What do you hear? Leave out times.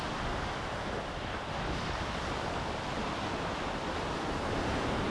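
Atlantic Ocean waves rushing in as a steady, continuous wash of surf.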